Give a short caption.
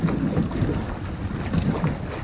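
Wind buffeting the microphone over water slapping around a boat's stern, with splashing as a hooked striped bass thrashes at the surface.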